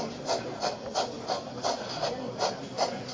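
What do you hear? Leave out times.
Steam exhaust chuffing from the onboard sound system of a 1:32 Gauge 1 brass model of a Prussian T 9.3 (class 91.3-18) tank locomotive, played through the small loudspeaker of a production sample as it runs forward.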